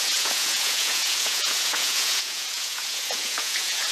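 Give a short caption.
A small waterfall trickling over a sandstone ledge and dripping into a shallow rock pool: a steady, rain-like hiss of splashing water with scattered small drips.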